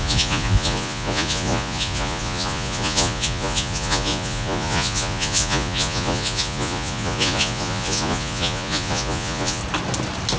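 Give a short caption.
Rain falling: a steady hiss with many irregular, sharp drop ticks.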